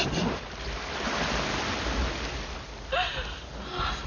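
Sea washing on a rocky shore as a steady hiss, with a few short vocal sounds near the start and again about three seconds in.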